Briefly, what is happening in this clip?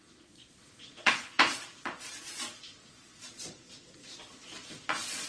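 Chalk writing on a blackboard.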